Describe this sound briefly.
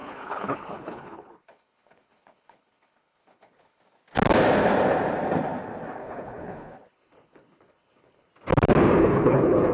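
Light rain pattering on a car windshield.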